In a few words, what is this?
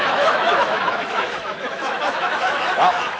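audience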